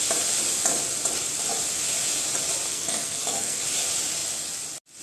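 Spiced cabbage and joha rice sizzling steadily in a metal kadai while a wooden spatula stirs and scrapes through it, with light taps against the pan. The sound drops out briefly near the end.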